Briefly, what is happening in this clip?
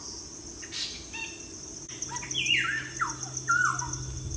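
Birds chirping.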